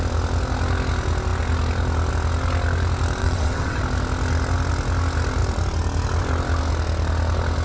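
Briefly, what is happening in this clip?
Can-Am Outlander 1000 ATV's V-twin engine running steadily at low revs.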